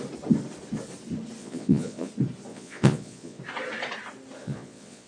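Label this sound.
knocks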